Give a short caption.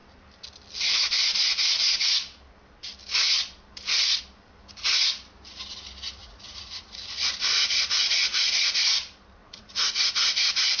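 Polyurethane foam block being hand-sanded with a sanding block.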